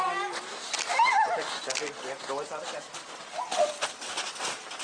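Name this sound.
voices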